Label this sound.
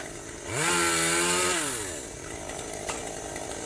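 chainsaw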